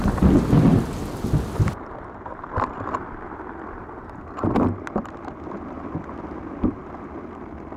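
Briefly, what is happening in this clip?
Twin-engine jet airliner on a rain-soaked runway, its loud engine noise and spray fading steadily as it moves away, with rain.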